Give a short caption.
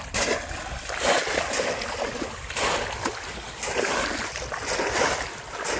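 Shallow pond water splashing hard and irregularly as bamboo polo fish traps are thrust down into it again and again by people wading.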